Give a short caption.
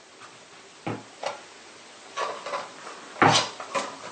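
Scattered knocks and clicks of hands handling an Explore Scientific AR102 refractor's tube and its mounting rings on a table.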